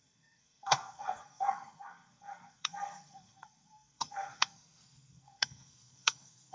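A quick run of about six short barks starting about half a second in, then several sharp clicks and a couple more barks.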